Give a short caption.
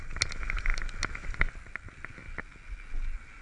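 Mountain bike descending a loose gravel trail: tyres crunching over stones, with frequent irregular clicks, knocks and rattles from the bike over a low rumble.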